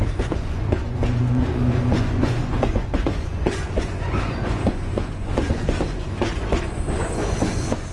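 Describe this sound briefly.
Metre-gauge freight train's boxcars and hopper cars rolling past: a steady rumble of steel wheels with rapid clicks and clanks over the rail joints.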